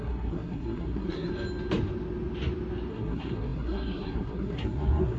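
Semboku Rapid Railway 5000 series electric train standing still, its equipment giving a steady hum. A sharp clunk comes about one and a half seconds in, with a few short faint tones and clicks after it.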